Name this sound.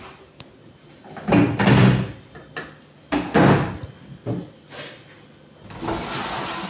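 cabinet door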